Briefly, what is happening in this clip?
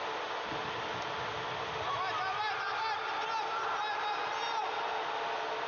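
Steady droning hum of a large indoor football hall. Over it come scattered, echoing shouts of players on the pitch.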